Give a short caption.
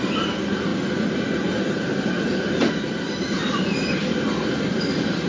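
Steady loud din of an indoor play area, with a few brief high shrieks and squeals from children over it.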